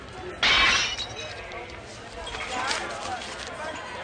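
A sudden short burst of noise a little over half a second in, the loudest sound here, followed later by faint voice-like sounds.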